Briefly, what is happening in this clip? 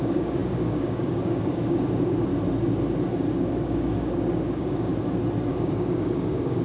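Car wash tunnel dryer blowers running with a steady, loud roar and low hum, heard from inside the car. The sound slowly fades as the car pulls away from the tunnel exit.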